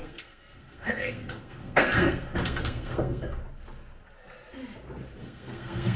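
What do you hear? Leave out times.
A heavy marine diesel engine, not running, being shoved and levered along wooden planks: repeated wooden knocks and scrapes, with low voices among them.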